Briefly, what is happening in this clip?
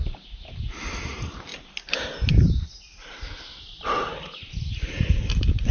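A rock climber breathing hard in irregular loud exhalations while pulling through hard moves, with scuffs and knocks of hands and shoes on the rock.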